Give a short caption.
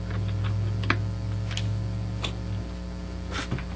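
Steady electrical mains hum with scattered faint clicks and taps of a screwdriver and small screws as the screws are driven into RAM water blocks.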